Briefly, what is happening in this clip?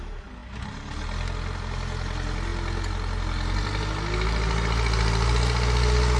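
Terex backhoe loader's diesel engine running as the machine drives and pushes soil with its front loader bucket.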